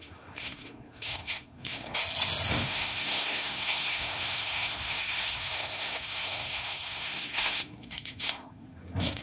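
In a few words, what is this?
rubbing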